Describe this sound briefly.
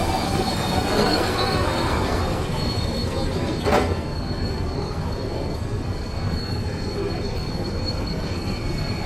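Bombardier Movia C951 metro train pulling out of an underground station.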